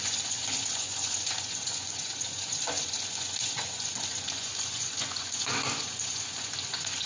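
Chopped onions sizzling in hot ghee in a kadhai as they are stirred, a steady hiss with a few sharp knocks and scrapes of the spatula against the pan.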